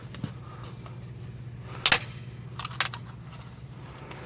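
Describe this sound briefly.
Latch clips on an LS MT342 tractor's air filter housing snapping shut as the cover is pressed on. Five sharp snaps.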